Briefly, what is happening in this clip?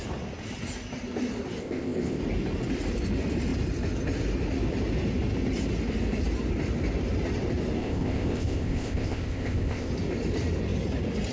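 Container freight train of flat wagons rolling past, its steel wheels running over the rails in a continuous loud rumble.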